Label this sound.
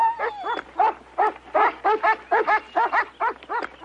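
dog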